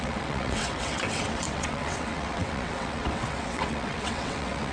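Paper bills and a clear plastic binder envelope being handled, with rustling and light crinkling clicks as the notes are pulled out and fanned for counting, over a steady low hum.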